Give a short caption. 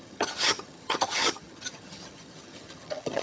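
Stanley low-angle block plane shaving a western red cedar shingle.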